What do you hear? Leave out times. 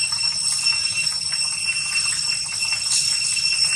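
Steady high-pitched drone of insects shrilling without a break at a few fixed pitches.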